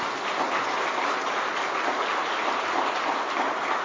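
A congregation applauding: a steady, fairly soft patter of many hands clapping, easing off slightly near the end.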